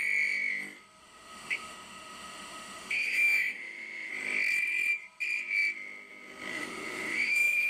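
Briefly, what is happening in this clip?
Lathe gouge cutting a small spinning acrylic blank, giving a high whine with a chattering edge in three spells, the tool chattering because the piece is mounted on an unhardened spindle that is not rigid.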